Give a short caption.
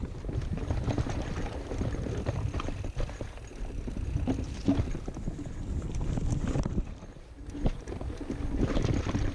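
Wind buffeting a chest-mounted GoPro's microphone, over the rumble and repeated knocks and rattles of a 2018 Giant Reign 2 full-suspension mountain bike rolling over rock and roots.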